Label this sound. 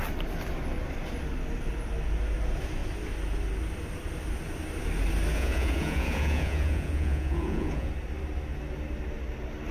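forklift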